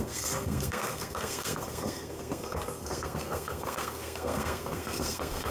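Chopsticks stirring glue slime in a plastic bowl, with irregular clicks and knocks of the sticks against the bowl.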